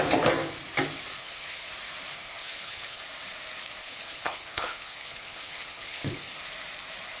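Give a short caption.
A pan sauce of balsamic vinegar and white wine with radicchio sizzling and bubbling in a hot frying pan, a steady hiss, with a few brief louder bursts over it.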